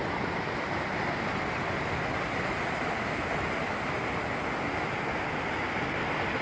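Canal floodwater rushing and churning as it pours out of a concrete culvert under a bridge into a lake: a loud, steady rush of white water.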